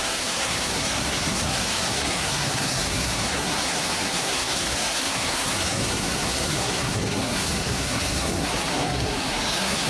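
Sea surf washing and breaking over rocks, steady throughout, with wind rumbling on the microphone.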